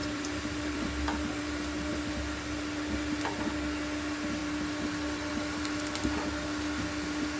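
Breaded chicken donuts deep-frying in hot ghee, sizzling with a few sharp pops, under a steady mechanical hum.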